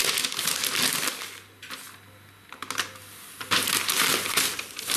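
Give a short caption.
Kraft paper bag with a plastic window, filled with dill seeds, crinkling and rustling as it is handled, set on a kitchen scale and folded.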